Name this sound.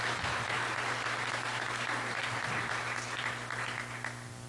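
applause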